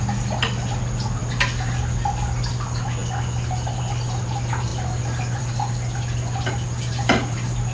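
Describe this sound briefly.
A chef's knife slicing a cooked pork loin on a ceramic plate, with a few faint clicks as the blade and fork touch the plate, over a steady low hum.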